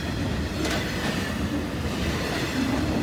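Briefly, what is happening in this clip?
Freight train hauled by a Class 66 diesel locomotive rolling past at close range: a steady rumble with wheels clicking rhythmically over rail joints and a faint wheel squeal.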